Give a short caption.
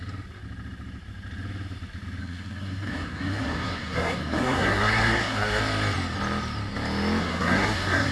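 ATV engine being ridden hard under changing throttle, its revs rising and falling.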